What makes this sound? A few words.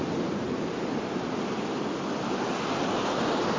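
ocean waves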